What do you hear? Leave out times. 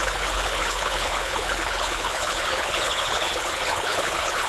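Running water of a stream or small waterfall, a steady, unbroken rush.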